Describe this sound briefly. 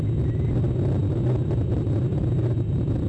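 A steady, loud low rumble of wind buffeting the exposed nest camera's microphone, fluttering in strength.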